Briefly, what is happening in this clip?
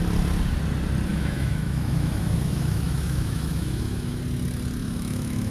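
Low, steady engine hum of passing motor vehicles, swelling and fading a few times.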